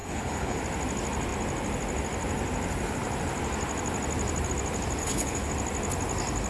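Steady low outdoor rumble and hiss, with a faint high steady whine above it.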